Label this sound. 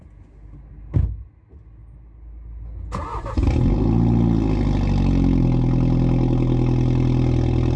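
car engine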